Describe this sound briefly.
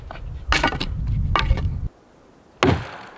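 Hatchet strikes splitting dry kindling on a log.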